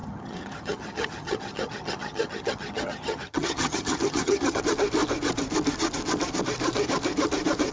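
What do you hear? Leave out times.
Swiss Army knife saw blade sawing through a cherry-wood branch in rhythmic back-and-forth strokes.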